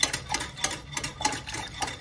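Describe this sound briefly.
Wire whisk beating thin batter in a glass mixing bowl, its wires clicking rapidly and steadily against the glass as hot cocoa is whisked into the wet ingredients.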